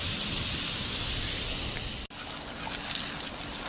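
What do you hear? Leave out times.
Water spraying from a garden hose in a steady hiss.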